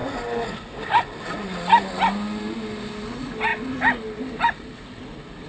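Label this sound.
dog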